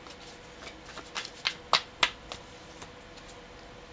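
A tarot card deck being shuffled by hand: a string of irregular, crisp card snaps and slaps, the loudest about two seconds in.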